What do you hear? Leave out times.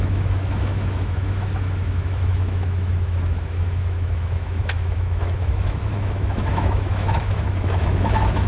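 Vehicle driving slowly over a rough, rocky dirt road: a steady low engine hum under the rumble of tyres on gravel and loose stones.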